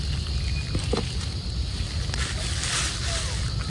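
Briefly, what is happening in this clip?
Outdoor forest ambience with a steady high hum and a low background rumble, broken by scattered soft clicks and rustles as a young macaque handles and eats a piece of mango in dry leaf litter.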